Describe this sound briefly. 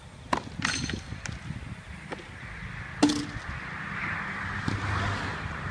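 Tennis balls struck with rackets and bouncing on a court.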